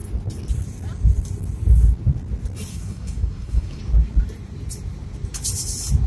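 Suzuki Swift hatchback driving on a paved road, heard from inside the cabin: an uneven low rumble of road and engine noise that swells a few times, with a few faint clicks.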